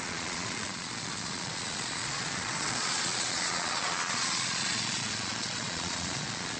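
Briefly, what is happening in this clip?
Road traffic on a wet road: steady engine hum and tyre noise.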